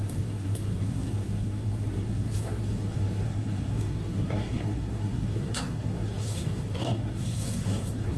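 A metal spatula pressing and scraping a paratha on a flat iron tawa, with sharp clinks about five and a half and six and a half seconds in, over the faint sizzle of the oiled paratha frying. A steady low hum runs underneath.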